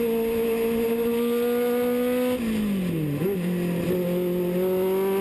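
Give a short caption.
A Legends race car's Yamaha motorcycle-derived four-cylinder engine under race throttle, heard loud from inside the cockpit. Its pitch climbs and falls as the driver works through the track, jumping abruptly several times.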